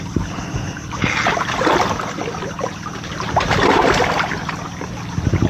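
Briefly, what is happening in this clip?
Scattered light knocks, clicks and scrapes as a stick and conch shells are shifted about in the embers of a small fire, over faint water trickling among shore rocks and a faint low steady hum.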